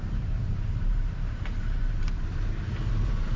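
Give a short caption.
Car driving slowly, heard from inside the cabin: a steady low engine and road rumble with a few faint ticks.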